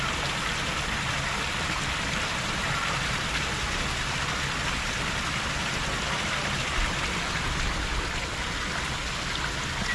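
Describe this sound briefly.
Many thin water spouts from a brick fountain wall falling into a pond, splashing steadily.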